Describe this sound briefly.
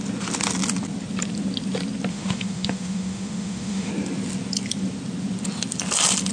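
Close-miked chewing of a Jamaican beef patty, its flaky pastry crust crunching and crackling.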